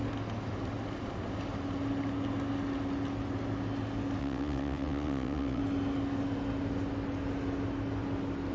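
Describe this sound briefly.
Steady low drone of a container ship's engines and machinery passing close by, with a hum that holds one pitch.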